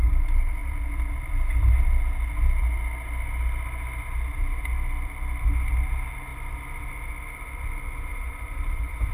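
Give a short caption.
Subaru Forester driving through town, heard from inside the cabin: steady engine and tyre rumble with a constant hum.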